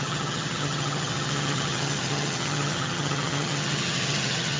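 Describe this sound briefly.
John Deere diesel tractor running a multicrop thresher.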